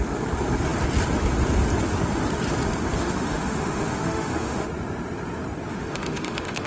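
Steady outdoor rushing noise with a low rumble, with a quick run of sharp clicks near the end.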